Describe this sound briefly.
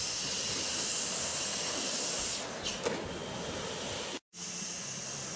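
Steady hiss of churning, aerated water from the water-ramp pool's bubbler.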